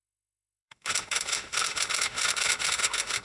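Rapid clicking of computer keyboard keys being typed, about eight clicks a second, starting about half a second in after silence.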